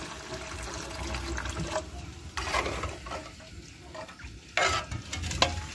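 Water poured into a hot, bubbling sauce in an aluminium pot, followed by a metal ladle stirring it, with knocks and scrapes against the pot about two and a half and four and a half seconds in.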